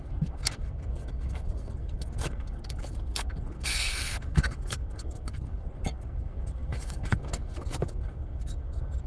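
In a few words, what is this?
rotary tool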